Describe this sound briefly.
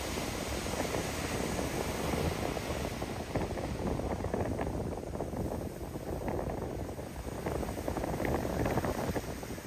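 Heavy shorebreak surf breaking and washing up the beach, with wind rumbling on a phone microphone.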